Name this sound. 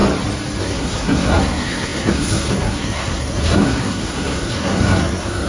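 thermoformer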